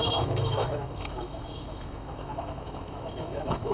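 Steady hum of road traffic, with a brief high squeak at the start and a few sharp clicks and taps from tools being handled.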